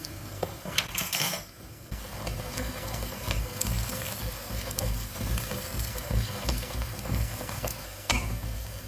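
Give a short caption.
Chopped onion sizzling as it fries in hot oil in a stainless steel pot.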